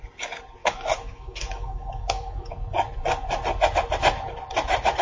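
Hand sanding of a 2 mm frame part on a small model aircraft: faint, scratchy rubbing strokes, a few scattered ones at first, then quick, even back-and-forth strokes from about three seconds in.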